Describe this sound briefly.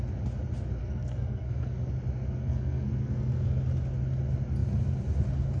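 Steady cabin noise of a moving bus: a low engine hum with tyre and road noise heard from inside.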